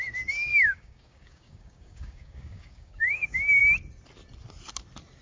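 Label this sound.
whistling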